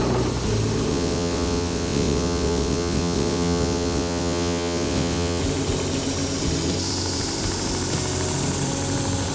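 Belt grinder running with a steady motor hum and belt noise. From about six and a half seconds in, a coil-spring steel knife blade is pressed to the moving belt, adding a bright grinding hiss for a few seconds.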